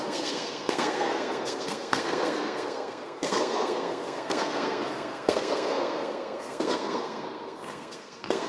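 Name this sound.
tennis ball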